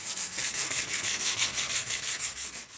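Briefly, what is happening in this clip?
Sandpaper rubbing back and forth over a steel knife blade in rapid strokes: hand sanding of the blade after hardening. The rubbing comes in several stretches that start and stop abruptly.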